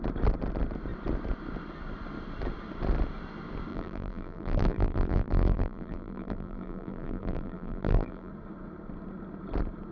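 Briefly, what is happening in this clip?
Maxi-scooter riding along at road speed, its engine running with road and wind noise.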